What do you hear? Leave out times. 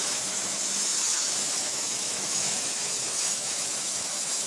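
Steady industrial machinery noise: a strong high hiss over a few low, even hum tones.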